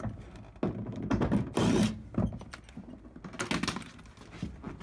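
Tools and seat-mounting hardware clinking and knocking in short, irregular bursts as the stock seat is unbolted from an NB Mazda Miata's floor, with louder bursts about one, two and four seconds in.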